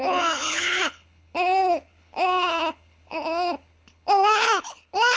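Newborn baby crying in a string of short wails, about seven, each rising and falling in pitch, with brief breaths between them.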